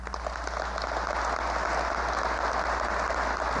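Audience applauding: many hands clapping irregularly, breaking out right after an applause line and carrying on steadily, over a constant low hum.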